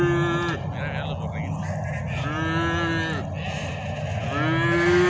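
Six-month-old calf mooing three times, each call about a second long and held at a steady pitch.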